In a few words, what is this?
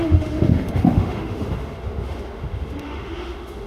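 horse hooves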